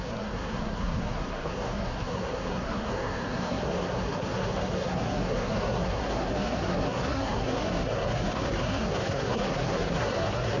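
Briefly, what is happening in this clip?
Water pouring over a low stone weir on a stream.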